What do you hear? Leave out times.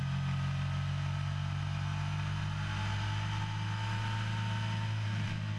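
Triumph Sprint ST 1050's three-cylinder engine running under way, heard from the rider's seat.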